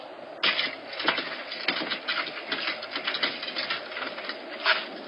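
Bobcat kittens scampering and scratching about on a wooden deck: a quick, irregular run of taps and scrapes that starts suddenly under a second in, with a sharp knock about a second before the end.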